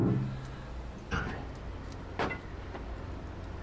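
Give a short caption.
Scraping and knocking of flatbread and a metal spatula against a wide iron pan.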